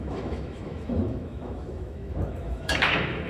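A loud, sharp clack of pool balls about two and a half seconds in, ringing on briefly, over the low hum and murmur of a large hall.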